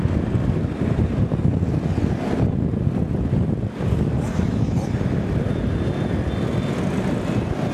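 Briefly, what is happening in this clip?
Motor scooter engines running, a steady mechanical rumble whose pitch rises now and then as engines are revved.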